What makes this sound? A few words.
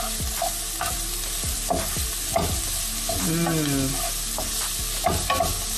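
frying vegetables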